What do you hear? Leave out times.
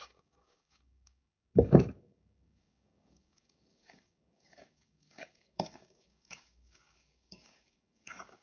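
Irregular clicks, scrapes and knocks of kitchen handling while seasoning mashed potatoes.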